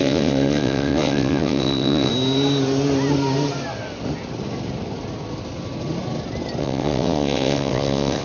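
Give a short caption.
Several motoball motorcycles running and revving around the pitch, their engine pitch rising and falling constantly as riders accelerate and back off.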